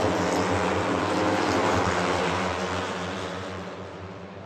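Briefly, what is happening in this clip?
MotoGP racing motorcycles passing at speed on the circuit: one bike's engine fades away.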